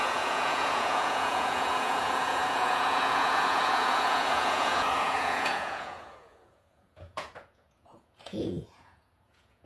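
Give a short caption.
Handheld heat gun blowing steadily over wet acrylic pour paint to pop surface bubbles.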